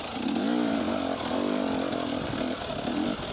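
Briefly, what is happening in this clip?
Enduro dirt bike engine running under load, its revs rising and falling with throttle and gear changes.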